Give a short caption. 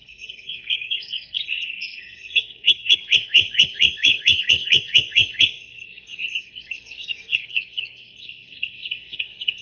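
Songbirds chirping steadily.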